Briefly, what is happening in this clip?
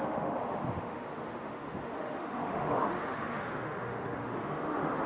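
Cars passing on the road one after another, each a swell of tyre and engine noise that rises and fades.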